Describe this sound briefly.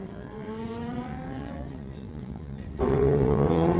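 Superbike engines accelerating hard, the pitch rising again and again through the gears.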